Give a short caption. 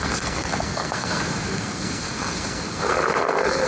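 Concentrates being panned in a plastic gold pan: quiet swishing and sloshing of water with scattered sharp clicks of gravel and sand against the plastic.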